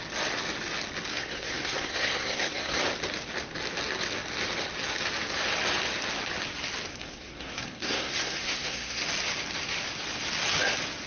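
Plastic packaging crinkling and rustling as it is handled and opened to get a polo shirt out, with louder crackles about two and a half seconds in and again near the end.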